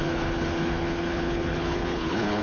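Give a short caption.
A 2003 Aprilia MX125's 125 cc single-cylinder two-stroke engine running under way, holding a mostly steady pitch.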